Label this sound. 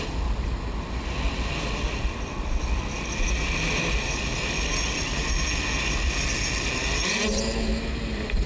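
drone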